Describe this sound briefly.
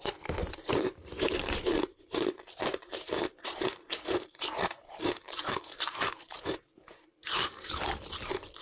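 Close-up crunching of chunks of pale green ice being bitten and chewed.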